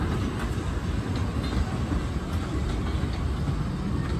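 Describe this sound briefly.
Baldwin 4-6-0T narrow gauge steam tank locomotive working a rake of empty carriages, its exhaust beating in a steady rhythm.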